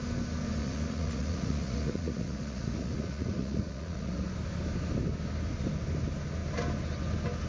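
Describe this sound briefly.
Vibratory pile hammer running, shaking a concrete sheet pile down into the ground.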